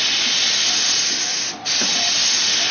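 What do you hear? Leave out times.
Airbrush spraying paint.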